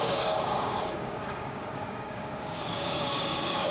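Brake shoe drilling machine running, its drills cutting holes through a steel brake shoe with a steady grinding, metal-on-metal sound. A louder surge of about a second comes at the start and again near the end, as the work steps round between holes.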